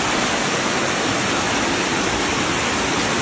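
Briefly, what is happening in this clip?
Shallow creek water flowing over sandstone slabs and small cascades: a steady, unbroken wash.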